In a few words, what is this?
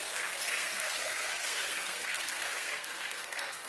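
audience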